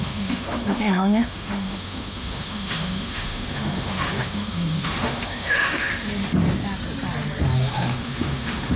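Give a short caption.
Newborn baby crying very loudly in separate high-pitched wails.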